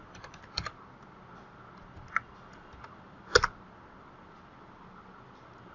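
A few separate computer keyboard keystrokes, the loudest a quick pair a little under three and a half seconds in, then quiet near the end.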